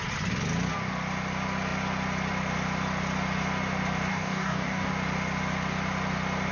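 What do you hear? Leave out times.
DuroMax XP10000E gasoline generator engine starting on its electric starter with the choke on.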